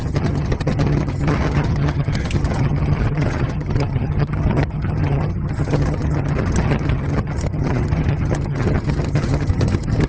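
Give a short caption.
Strong wind buffeting the microphone: a loud, uneven low rumble that gusts throughout.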